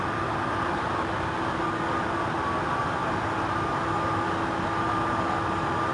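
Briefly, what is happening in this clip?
Drilling rig's engine and hydraulic machinery running steadily, a constant heavy mechanical noise with a held whine over it, as the pipehandler arm moves drill pipe.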